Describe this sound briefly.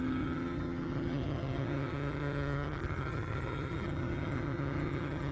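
Sport motorcycle engine pulling with its pitch rising steadily.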